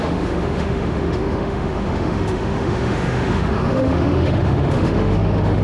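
Scania OmniCity single-deck bus heard from inside the saloon while under way: steady diesel engine drone and road noise. The engine grows louder in the last couple of seconds.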